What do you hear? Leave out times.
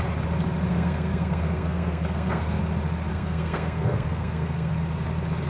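Tata Hitachi Zaxis hydraulic excavator's diesel engine running steadily under load while it digs rock and soil, with a few brief knocks of rock against the bucket.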